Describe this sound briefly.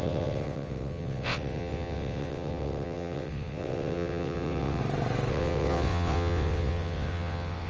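Small step-through motorcycle engine running as the bike pulls away, rides along and pulls up, its note rising and falling with the throttle.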